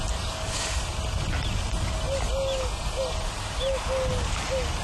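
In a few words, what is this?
dog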